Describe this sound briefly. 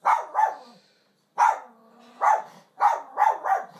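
Yorkshire terrier barking repeatedly: about a dozen short, sharp barks, often in quick pairs, with brief pauses between volleys.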